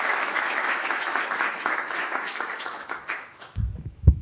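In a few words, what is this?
audience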